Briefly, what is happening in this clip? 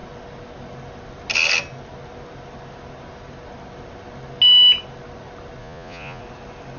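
IBM PS/2 Model 30 running with a steady fan hum.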